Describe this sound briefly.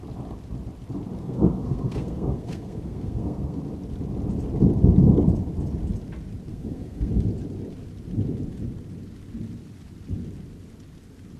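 Near-continuous rolling thunder.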